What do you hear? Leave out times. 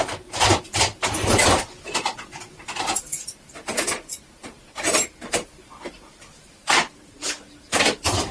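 Dishes, cups and cutlery knocking and clinking as a dishwasher is unloaded.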